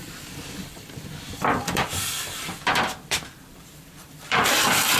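Wooden bread peel knocking and scraping against the brick hearth of a Russian stove as a baked loaf is drawn out: several short knocks, then a longer scrape near the end.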